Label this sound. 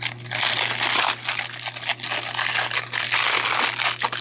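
plastic wrap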